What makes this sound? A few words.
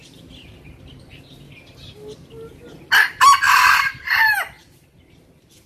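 rooster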